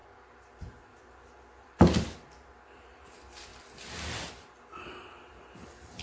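A light knock, then a sharp metallic clunk about one and a half seconds in as a stainless steel soap pot is set down. A few seconds later comes a longer scraping slide as a filled soap mold is pushed along the counter into place.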